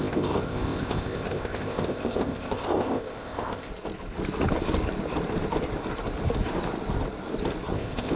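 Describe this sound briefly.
Mountain bike running fast down a rough trail, heard from a bike- or rider-mounted GoPro: steady wind rush on the microphone and tyre noise, broken by scattered knocks and rattles from the bike over bumps.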